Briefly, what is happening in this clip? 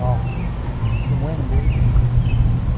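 Crickets chirping in a steady, even, high-pitched pulse, with faint voices now and then.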